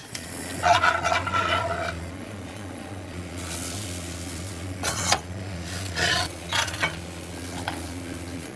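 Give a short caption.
A metal spoon clinks, knocks and scrapes against a saucepan and baking tin while a sticky oat mixture is stirred and spooned out. Scattered clicks and one ringing clink are joined by two short hissing rustles, over a steady low hum.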